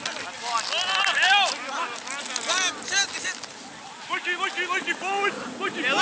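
Several players' voices shouting short calls to one another during play, overlapping on and off, with a lull around the middle.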